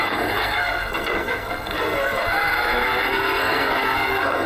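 Toyota Hilux rally-raid car's engine and drivetrain heard from inside the cockpit. The engine drops off about a second in, with a few knocks, then pulls again with its pitch rising steadily.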